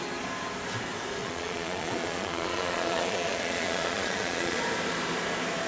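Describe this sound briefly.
Machinery running.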